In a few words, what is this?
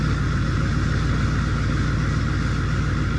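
diesel engine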